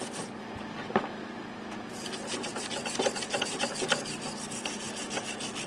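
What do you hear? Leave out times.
Wire brush scrubbing loose corrosion, loosened by electrolysis, off a machinist's vise's threaded steel spindle in quick back-and-forth strokes. The scrubbing comes in two spells with a short pause between them.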